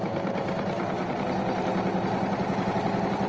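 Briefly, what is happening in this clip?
Pfaff electric sewing machine running at a steady speed, sewing a straight lockstitch seam with an even, rapid stitch rhythm.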